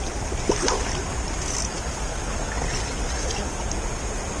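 Steady rush of a shallow creek running over stones, with a low rumble beneath and a few faint ticks about a second in.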